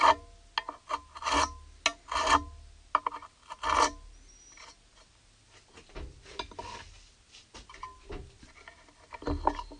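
Vernier caliper jaw scratching layout lines into a dyed aluminium bar held in a vise: a run of short scraping strokes with a faint metallic ring, louder in the first half.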